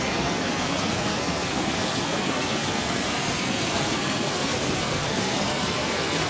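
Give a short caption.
Muddy floodwater rushing and churning down a swollen river in flash flood, a steady loud noise of fast water without let-up.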